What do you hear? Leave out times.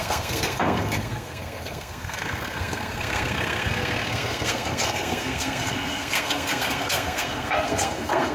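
A bus and a heavy truck drive slowly off a ferry across a steel pontoon ramp, their engines rumbling at low revs. Several sharp knocks break the rumble.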